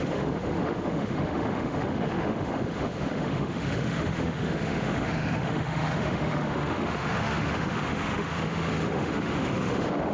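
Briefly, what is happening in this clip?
Land Rover four-wheel-drive engines running as the vehicles drive over rough, muddy ground, under heavy wind buffeting the microphone.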